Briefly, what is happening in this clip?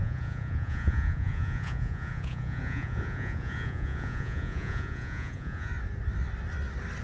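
A flock of crows cawing continuously, with a low rumble underneath and a few sharp clicks.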